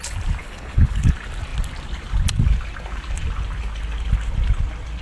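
Water trickling steadily from a garden irrigation hose. Under it runs a low rumble, with a few soft knocks and one sharp click from handling the microphone.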